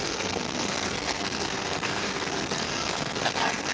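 Rain beating on a moving bus's windows and body, mixed with the bus's road and engine noise, heard from inside the cabin as a loud, steady hiss.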